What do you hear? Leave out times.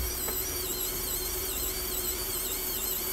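Pen-style electric screwdriver driving an M3 × 10 screw.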